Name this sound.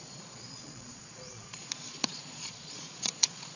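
forest ambience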